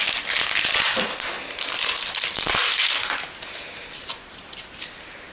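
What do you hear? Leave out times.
A trading card pack's wrapper being torn open and crinkled by hand.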